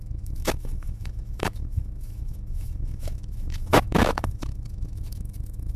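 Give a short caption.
Tree branches and roadside growth cracking and scraping against the body of a Scania K410 double-decker bus on a narrow village lane: a few sharp cracks.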